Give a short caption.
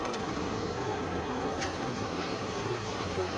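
Heavy diesel engine running steadily under load.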